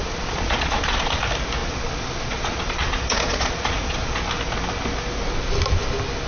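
Computer keyboard being typed on in quick, irregular keystrokes.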